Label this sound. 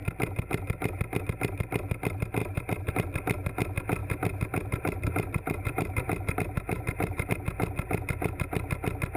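machine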